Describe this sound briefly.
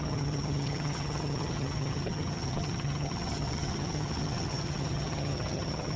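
Aerial firework shells bursting at a distance: a continuous low rumble of echoing booms, with a few sharper bangs standing out above it.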